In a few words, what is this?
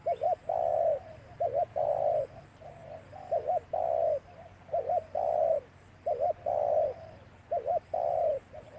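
dove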